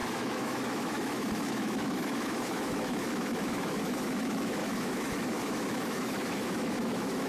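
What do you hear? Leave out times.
Westland Sea King rescue helicopter hovering low overhead, its rotor and twin turbines making a loud, steady, dense noise.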